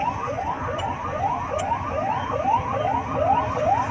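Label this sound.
siren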